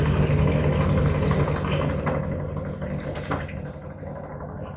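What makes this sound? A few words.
engine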